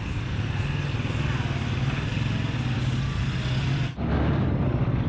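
Street traffic: motorcycle and tricycle engines running with a steady low hum, mixed with faint voices. The sound dips briefly and shifts about three-quarters of the way through.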